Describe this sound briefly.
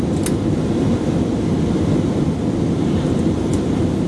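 Steady low rumble of cabin noise inside an Airbus A320 in flight, the IAE V2500 turbofans and the airflow over the fuselage heard from a window seat.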